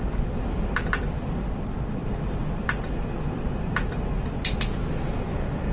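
Sharp clicks of front-panel push-buttons being pressed on a QMX+ transceiver and a bench power supply. There are about six clicks, two of them quick double clicks.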